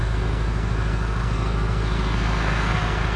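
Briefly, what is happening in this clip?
Engine running at a steady, constant speed with a low, even drone, powering the unloading of grain from a hopper-bottom trailer into an auger.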